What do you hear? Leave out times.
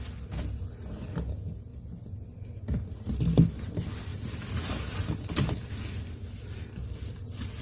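A sponge soaked in thick, foamy soap paste being squeezed and kneaded by gloved hands, giving wet squelching and fizzing, crackling bubbles. The squeezes come irregularly, with several louder squelches through the stretch.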